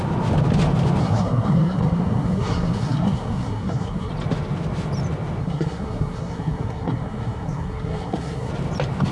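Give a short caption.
Interior cabin noise of a 2018 BMW X5 xDrive30d on the move on a wet road: a steady low drone from the six-cylinder diesel and the tyres, with scattered light ticks over it.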